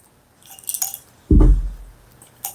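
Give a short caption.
Handling noises as small objects are fitted into place: scattered light clicks and rustles.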